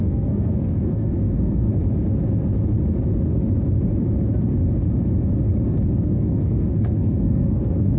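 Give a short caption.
Steady jet airliner cabin noise during the climb after takeoff: engine and airflow noise heard through the cabin, low and even, with a faint steady hum.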